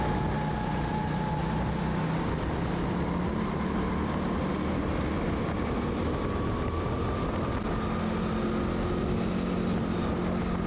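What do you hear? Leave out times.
Go-kart engine running hard during an onboard lap, its note rising and falling as the kart speeds up and slows for corners.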